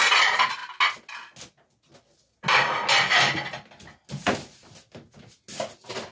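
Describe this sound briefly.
Dishes and silverware clattering and clinking as they are handled, in irregular bursts separated by short pauses.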